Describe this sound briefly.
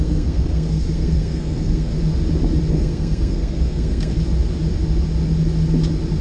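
Interior rumble of a Virginia Railway Express commuter train under way, heard from the upper deck of a Gallery IV bilevel trailer car.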